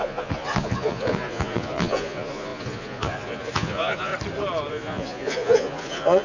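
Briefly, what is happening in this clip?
Basketballs bouncing on a hardwood court in short, irregular thuds.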